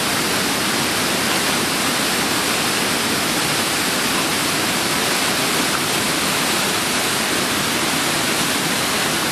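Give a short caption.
Water rushing over a mill weir and down a rocky waterfall: a loud, steady rush of falling water.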